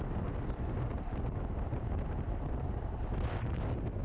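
Heavy wind buffeting on the microphone of a rider moving at speed on an electric motorcycle. It is a steady rush with a brief brighter hiss about three and a half seconds in.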